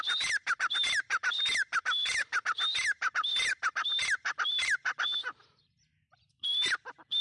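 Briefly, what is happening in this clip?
Grey francolin calling: a loud, fast run of sharp, evenly repeated notes, each falling in pitch, in two long bouts with a short break between them.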